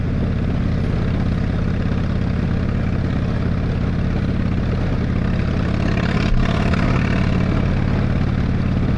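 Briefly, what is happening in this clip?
A 2007 Harley-Davidson Dyna Street Bob's Twin Cam 96 V-twin running under way.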